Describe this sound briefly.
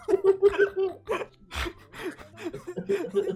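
Several people in a fit of uncontrollable laughter, in many short, broken bursts.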